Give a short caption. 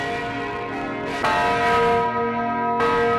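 Several large church bells swinging and ringing together.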